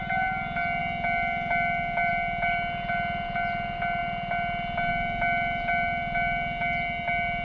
Mingde St., Huatan Township - in the railroad crossing
in the railroad crossing, The train runs through
Changhua County, Taiwan, 18 March, 12:14